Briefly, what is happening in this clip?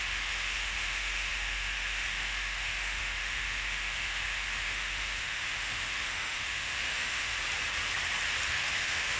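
Märklin H0 model trains running on metal track.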